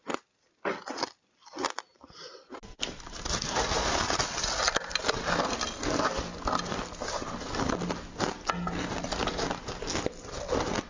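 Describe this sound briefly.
Teeth biting and crunching through refrozen shaved ice: a handful of separate crisp crunches with short quiet gaps.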